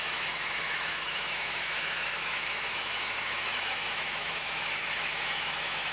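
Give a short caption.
A 36-inch band sawmill running steadily, its blade ripping through a large mahogany log to cut off a long plank.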